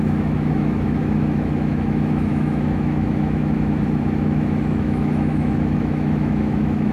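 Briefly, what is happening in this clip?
Steady, unchanging low mechanical hum made of a few even tones, the kind of sound a vehicle engine makes at idle.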